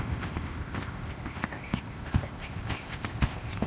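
Quick, light footsteps of a child doing an agility ladder drill on grass: an irregular patter of soft taps as the feet land in and out of the rungs.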